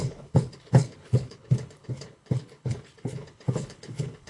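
Rhythmic knocking: even, sharp strikes at about two and a half a second, each with a dull thud underneath.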